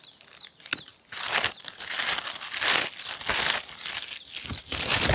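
Thin black plastic sheet rustling and crinkling in several bursts as it is shaken open and spread out on stony ground.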